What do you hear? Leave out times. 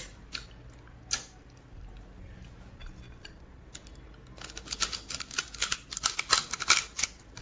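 Close-miked eating: a person chewing fufu with okra soup and crab.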